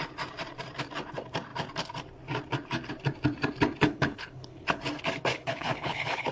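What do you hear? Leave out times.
Thick freezer frost being scraped off with a plastic scraper: raspy strokes in quick bouts with short pauses between them.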